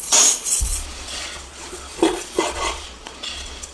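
Chef's knife slicing through a cooked beef filet steak and knocking against a wooden cutting board: a few short, separate cuts and taps, two of them close together about halfway through.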